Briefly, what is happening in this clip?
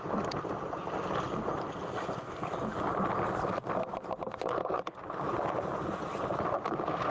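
Rushing, buffeting noise of wind on the microphone and water around a kayak in rough weather.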